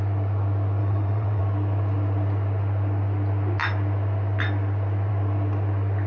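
Steady low electrical hum, with two sharp metallic clinks about four and nearly four and a half seconds in, as a spoon of idli batter knocks against the aluminium idli plate.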